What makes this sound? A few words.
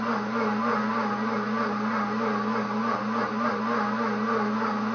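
blender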